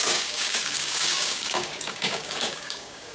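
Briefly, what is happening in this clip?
Plastic packaging rustling and crinkling in short irregular bursts as products are handled and set down.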